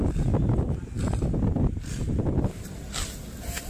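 Wind buffeting the microphone outdoors, a loud uneven low rumble, easing off and giving way to a brief hiss about three seconds in.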